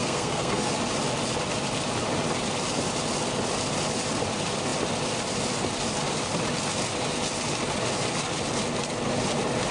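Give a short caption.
Steady, loud rush of a heavy rainstorm and rough floodwater, with a faint steady hum underneath.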